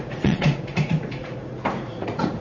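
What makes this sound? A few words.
handling noise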